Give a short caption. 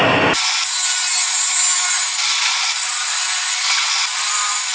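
Table saw running and ripping a mahogany board to 1-inch width.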